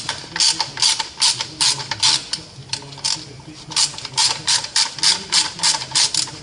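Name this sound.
ratchet wrench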